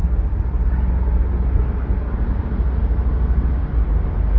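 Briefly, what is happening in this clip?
Wind buffeting the camera microphone outdoors.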